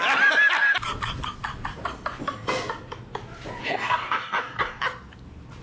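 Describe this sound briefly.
People laughing and chuckling.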